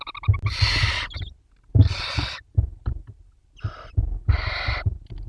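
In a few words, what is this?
barn owl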